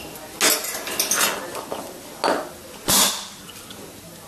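Sparkling wine bottle being opened: a few crinkles and clicks as the foil and wire cage come off. About three seconds in, the cork pops out with a sharp pop and a short hiss of escaping gas.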